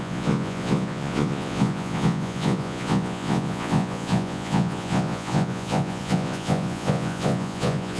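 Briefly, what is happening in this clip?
DR class 35.10 steam locomotive 35 1097 pulling away under load with a heavy train.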